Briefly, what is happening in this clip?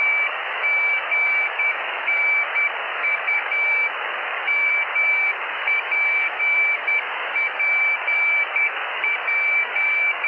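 Morse code (CW) telemetry beacon from the Jugnu CubeSat, received by radio: a high-pitched tone keyed in rapid dots and dashes over steady receiver hiss.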